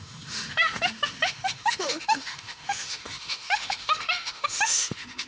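Dog whimpering: a quick string of short, high whines, several a second, with one longer whine falling in pitch about one and a half seconds in. A brief hiss comes about four and a half seconds in.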